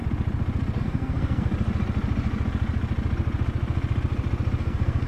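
Motorcycle engine running at a steady cruise, with an even low pulsing. Near the end a sudden loud rush of noise comes over it.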